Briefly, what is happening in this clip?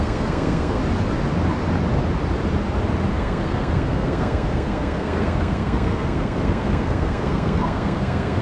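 Steady rushing noise with no pitch to it, like fast water or wind on the microphone.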